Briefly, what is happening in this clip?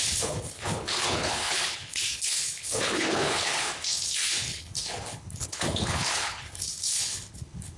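Water splashed by hand from a bucket onto a bare concrete subfloor in repeated irregular swishes, dampening it before tile mortar is spread.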